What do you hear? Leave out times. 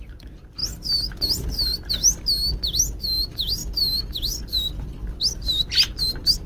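Young budgerigar chirping.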